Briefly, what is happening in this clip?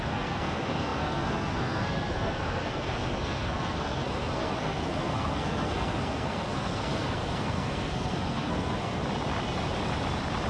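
Motorboat running at speed across the bay.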